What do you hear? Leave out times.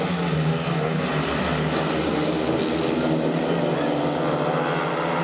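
Four speedway motorcycles racing round a shale oval, their single-cylinder 500 cc methanol engines running loud and continuous, the pitch wavering up and down as the riders throttle through the bends and straights.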